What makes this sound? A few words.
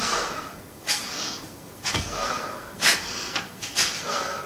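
breathing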